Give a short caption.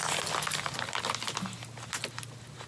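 Clear plastic pocket-letter sleeves crinkling and clicking as they are unfolded and handled: scattered small clicks.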